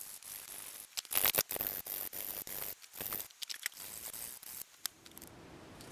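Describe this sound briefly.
Hand file scraping across a metal prop receiver clamped in a vise: uneven pushing strokes with short pauses between them.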